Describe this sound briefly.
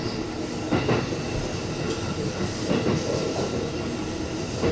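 E257 series electric train running at speed, heard from on board.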